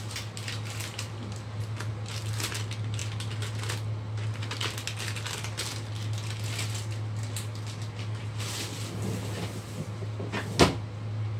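Kitchen handling sounds: light clicks and knocks of things being moved, with one sharp knock about ten and a half seconds in, over a steady low hum.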